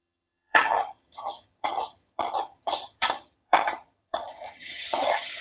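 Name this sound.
spoon scraping pan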